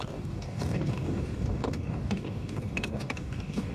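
Small river fishing boat: a steady low rumble with wind buffeting the microphone, and scattered sharp knocks and clicks throughout.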